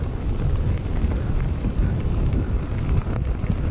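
Wind rushing over the microphone and mountain bike tyres rolling over a gravel trail, a steady noise with a few faint ticks of gravel.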